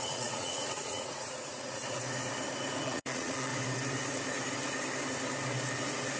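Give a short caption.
1935 Reed Prentice engine lathe running and turning a large steel disc, the cutting tool peeling off curled chips.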